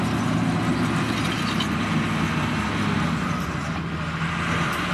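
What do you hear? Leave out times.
Caterpillar D5G crawler dozer's diesel engine running steadily under load as the dozer pushes and grades dirt with its blade.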